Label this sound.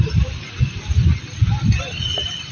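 microphone noise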